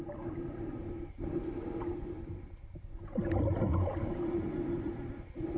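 Muffled underwater sound picked up by a submerged camera: a steady hum over water noise, broken by short dips, with a louder rushing surge about three seconds in.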